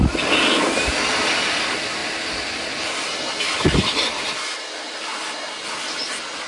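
Small handheld blower spinning up with a brief rising whine, then a steady rush of air as it blows sawdust out of an orbital sander's dust port. There is a low thump near the start and another about three and a half seconds in.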